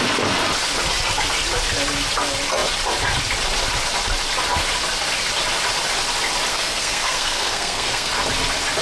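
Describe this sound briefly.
Chicken deep-frying in the oil of an electric deep fryer, a steady bubbling sizzle.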